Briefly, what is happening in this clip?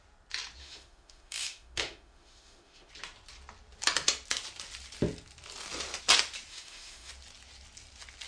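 Paper label being torn and peeled off a plastic cutting board: a series of crinkling, tearing bursts.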